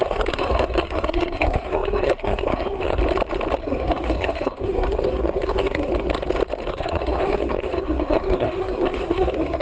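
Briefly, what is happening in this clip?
Mountain bike riding along a dirt trail, heard from a camera carried on the bike or rider: a steady rush of wind on the microphone over the rumble of the tyres on the dirt.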